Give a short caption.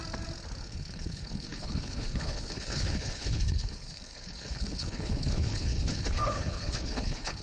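Mountain bike riding over a rough trail: a continuous rumble with irregular knocks and rattles from the bike over uneven ground.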